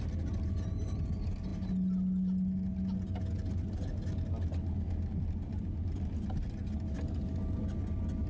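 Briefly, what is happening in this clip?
Inside the cabin of a Boeing 777-300ER during landing: the steady roar of the GE90 engines and rushing air, with a strong low rumble and a steady whine.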